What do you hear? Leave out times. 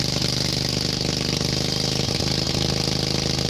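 Riding lawn tractor's engine running under load as the tractor picks up speed.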